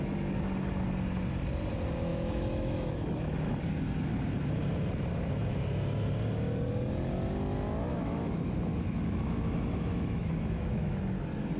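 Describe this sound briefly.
Aprilia Tuono motorcycle engine, heard close up from the tail of the bike, revving hard out of the bends. Its pitch climbs in repeated sweeps and drops at each gear change, over steady wind and road noise.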